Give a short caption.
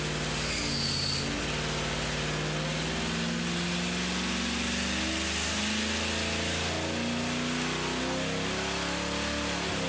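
A 241 cubic inch first-generation Hemi V8 running under load on an engine dyno. It holds a steady speed.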